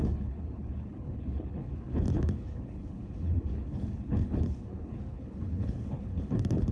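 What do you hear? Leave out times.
Electric train running, heard from inside the carriage: a steady rumble of wheels on rail with irregular knocks.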